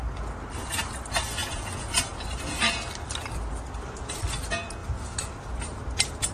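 Oak wood fire and embers crackling, with irregular sharp pops and snaps over a low rumble.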